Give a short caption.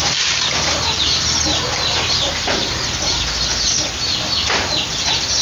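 Small animals rustling through grass, with scattered clicks throughout.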